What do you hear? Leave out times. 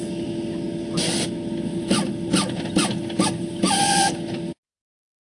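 Epson ColorWorks CW-C6000-series inkjet label printer running: a steady mechanical hum with many quick clicks and two brief louder rushes of noise.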